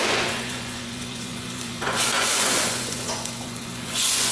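Chopped tomatoes sizzling in a hot stainless steel sauté pan, the sizzle flaring up sharply three times, each fading over about a second, as they are stirred with metal tongs.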